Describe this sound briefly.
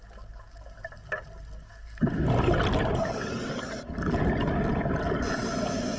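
A scuba diver breathing underwater through an Atomic regulator: each exhalation sends a rush of bubbles out of the exhaust, with the hiss of air on each inhalation. There are several breaths.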